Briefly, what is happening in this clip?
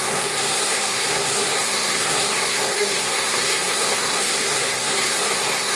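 Mondial Prática 400W stand mixer running at a steady speed, its beaters whirring through a liquid egg batter, with a constant motor whine.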